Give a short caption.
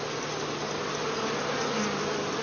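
Many honeybees buzzing together in a steady, even hum around an open hive.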